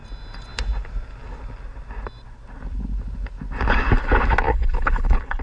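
Wind buffeting the microphone of a camera on a tandem paraglider coming in to land. From about four seconds in, louder scraping, rustling and a run of knocks as the pilot and passenger touch down and slide on the grass.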